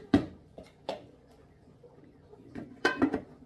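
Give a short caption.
Clanks and knocks of a large metal cooking pot and its lid, with a wooden stirring paddle knocking and scraping against the pot. The sharp knocks are scattered, some ringing briefly.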